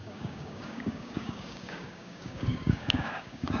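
Handheld wireless microphone being handled and passed, giving irregular low thumps and knocks that come thicker and louder near the end.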